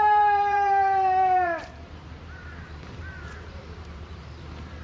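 A drill commander's drawn-out shouted word of command, held on one high pitch for about two seconds, then dropping away.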